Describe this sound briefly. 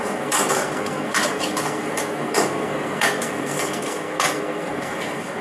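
Steel ladle clanking and scraping against a wok as chicken pakoda is tossed in it: about seven sharp metal clinks at irregular intervals over a steady background hiss.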